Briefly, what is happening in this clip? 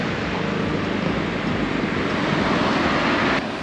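Steady street traffic noise: a continuous rush of road vehicles.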